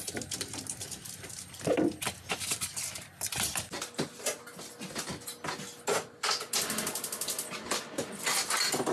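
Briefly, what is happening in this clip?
Dishes being washed by hand at a stainless-steel kitchen sink: irregular clinks and clatter of plates, bowls and cutlery.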